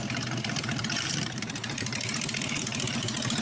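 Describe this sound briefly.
A 1932 Ford pickup hot rod's 302 small-block Ford V8 running at low speed as the truck creeps along and pulls in to park. It runs steadily.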